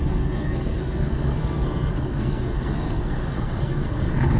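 Road and engine noise heard inside a moving car's cabin: a steady low rumble with tyre and wind hiss. Near the end the noise grows louder.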